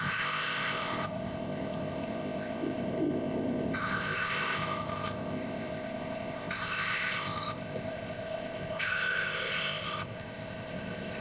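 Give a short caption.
Arterki MF127B automatic saw blade grinding machine grinding a circular saw blade's teeth one at a time.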